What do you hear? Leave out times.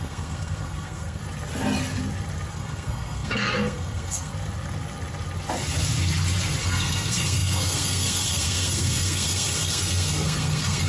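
Yellow pea chole gravy simmering in an iron karahi, with a steady low hum underneath and a few sharp pops of bursting bubbles.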